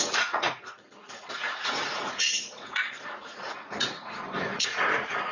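Steel sliding door latch parts clinking and clattering as they are handled and set down, about a dozen sharp, uneven metal-on-metal clinks.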